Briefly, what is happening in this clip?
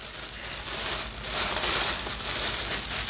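Clear plastic bag crinkling and rustling steadily as it is worked off a lamp by hand, with a couple of brief pauses.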